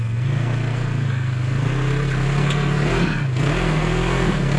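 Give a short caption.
Polaris RZR XP 4 1000 side-by-side's parallel-twin engine revving up and down as it climbs a rock ledge under load.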